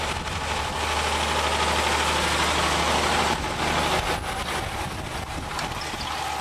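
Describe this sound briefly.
A John Deere 6150R tractor's six-cylinder diesel engine works under load while pulling a reversible plough through the soil.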